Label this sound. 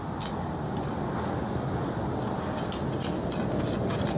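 spatula on wok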